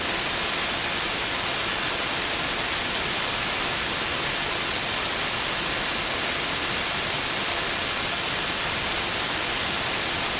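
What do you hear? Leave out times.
Loud, steady static hiss that stays even throughout, with a few faint steady hum tones underneath.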